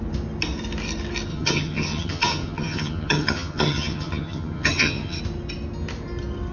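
Metal spoon stirring an oil-and-spice marinade in a ceramic bowl, with repeated sharp clinks of the spoon against the bowl.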